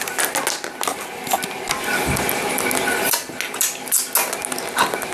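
Hard plastic toy figures clicking and tapping against a small plastic food dish and the countertop as they are handled, a quick irregular run of sharp clicks, with a louder short noise near the end.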